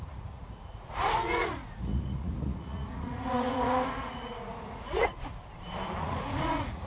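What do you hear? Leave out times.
Racing quadcopter's four brushless T-Motor MN2206 motors spinning HQ 6045 props, whining and gliding up and down in pitch as the throttle changes, with several sharp swells as it punches or passes close by.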